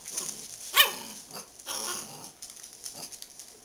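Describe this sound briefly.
Dachshund barking.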